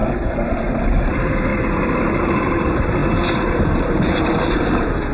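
MST CFX radio-controlled crawler's electric motor and gearbox whining steadily as it drives, over a rumbling, noisy background.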